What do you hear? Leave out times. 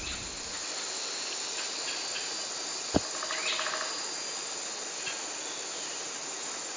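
Swamp woodland ambience.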